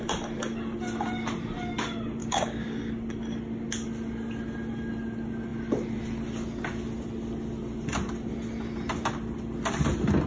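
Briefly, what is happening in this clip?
Scattered light clicks and knocks of glass jars and plastic containers being moved about on refrigerator shelves, over a steady low hum.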